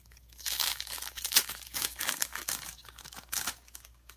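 Foil wrapper of a Pokémon trading card game booster pack crinkling and tearing as it is opened by hand. A dense run of sharp crackles lasts from about half a second in to near the end.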